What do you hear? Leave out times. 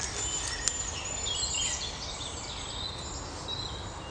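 Birds singing in woodland, with scattered sharp clicks and a couple of brief rustles from handling a camera on a monopod.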